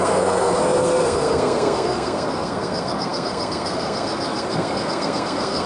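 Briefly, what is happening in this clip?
Outdoor ambience with insects chirping in steady pulsing trills at two high pitches.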